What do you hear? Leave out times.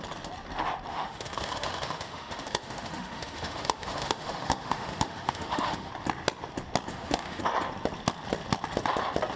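Paintball markers firing, many sharp shots in rapid strings.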